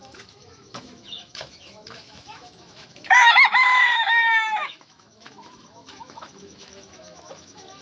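A rooster crows once, loud, for about a second and a half starting around three seconds in, the call breaking into a wavering tail at the end. Quieter clucks and small knocks come and go around it.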